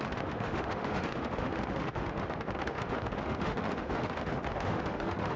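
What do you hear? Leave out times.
Wind rushing over the microphone together with the road noise of a moving vehicle: a steady, unbroken rush.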